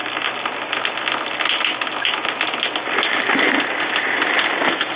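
A cat lapping at a thin stream of water running from a bathtub tap: quick, irregular tongue clicks and small splashes over the steady trickle of the tap.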